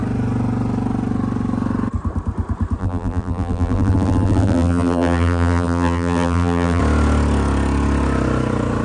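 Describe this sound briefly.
Yamaha ATV engine running under load while climbing a steep slope.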